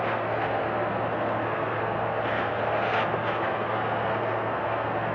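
Diesel engines of a concrete pump and the transit mixer feeding it, running steadily with a constant low hum while concrete is pumped up to an upper floor.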